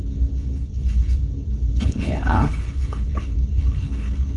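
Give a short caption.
Pages of a sticker book being turned by hand: soft paper rustles and a few light clicks over a low steady hum.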